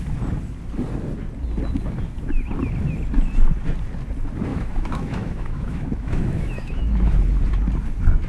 Cowshed, Bredenbury, Herefordshire, UK - Hereford Cattle Eating
About a dozen Hereford cattle continuously munch on hay bales. They are in an open sided cattle shed and I have placed the mics on top of the bales. While I stand about a yard away they stare at me fixedly all the time they are ating.
31 March, 10:30